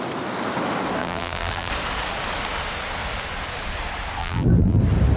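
Large plastic tarpaulin rustling steadily as it is dragged and spread over sand. Near the end the rustle stops and a low rumble of wind on the microphone takes over.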